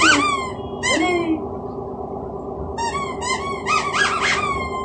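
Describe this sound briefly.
Chicken-shaped rubber squeaky dog toy squeaking.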